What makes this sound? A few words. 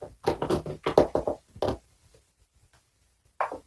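kittens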